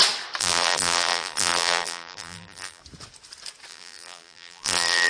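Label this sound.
pistol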